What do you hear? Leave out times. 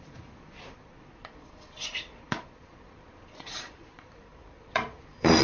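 Metal spoon scraping ghee out of a tin and knocking against an aluminium saucepan.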